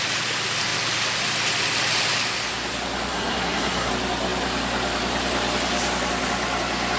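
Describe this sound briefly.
Rushing of water and wind past a moving boat with its engine running, an even steady noise.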